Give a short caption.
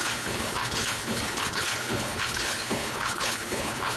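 JK-AW-1200 automatic chicken cage wire mesh welding machine running: a dense, rapid metallic clatter of wire feeding and spot welding, over a steady hum with a faint high whine.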